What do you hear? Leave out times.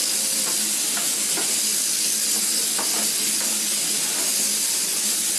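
Machine sheep-shearing handpiece running steadily through a sheep's fleece, a continuous whirring hiss over a steady low hum from the shearing plant's drive.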